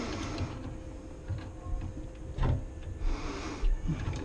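Hands working metal parts of a gas stove's valve assembly: scattered light clicks and taps with bouts of scraping and rustling as the valve and its gas line are lined up on the manifold.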